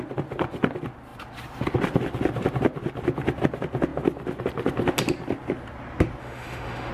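Raw chicken wings being shaken in flour inside a covered plastic container: rapid, uneven knocking and rattling of the pieces against the container's walls, easing off near the end.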